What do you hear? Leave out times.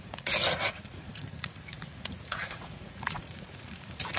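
Spoon stirring chopped vegetables and broth in a cast-iron Dutch oven of stew.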